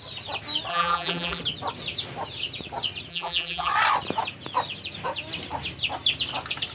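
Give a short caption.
Domestic chickens clucking, over a steady run of short, high cheeps.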